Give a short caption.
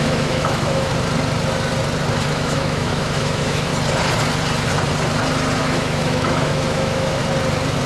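Volvo tracked demolition excavator's diesel engine running steadily under work, with a few short knocks of rubble or steel as it digs into the debris.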